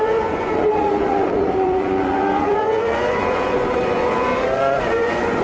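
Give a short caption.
A Ferrari's engine heard from inside the cabin at high speed.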